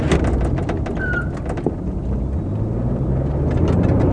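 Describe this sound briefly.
Police car sirens wailing in long, slow rising and falling sweeps, with a faster warble running alongside.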